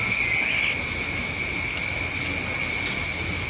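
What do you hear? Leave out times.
Steady high-pitched buzz of an insect chorus, jumping louder and softer several times.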